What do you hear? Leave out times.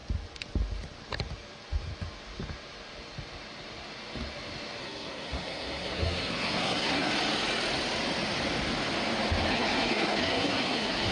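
Regional multiple-unit train drawing into the station and running along the platform close by.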